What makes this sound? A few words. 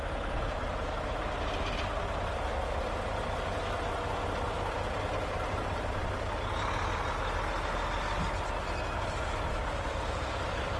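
truck engine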